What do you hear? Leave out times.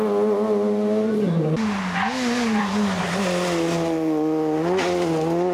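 Fiat Cinquecento rally car's engine held at high revs on a stage.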